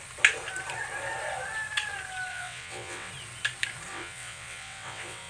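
A rooster crows once, a drawn-out call of about two seconds starting about half a second in. Several sharp clicks and taps come from the plastic oyster sauce pack being squeezed over the metal pan, the loudest just before the crow.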